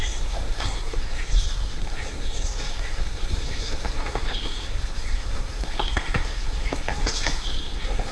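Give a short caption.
Woodland birds calling.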